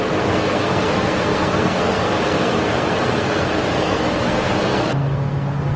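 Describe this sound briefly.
Steady road noise with a low hum of idling vehicle engines.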